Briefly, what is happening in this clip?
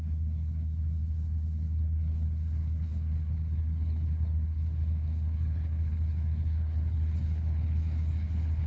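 Diesel-electric locomotive idling with a steady low hum, while a Materfer diesel railcar approaches and passes close by.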